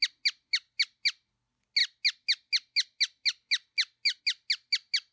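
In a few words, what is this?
cockatiel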